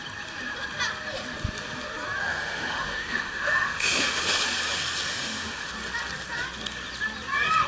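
A close splash of pool water about halfway through, sudden and loud, fading over a second or so, over a steady background of voices.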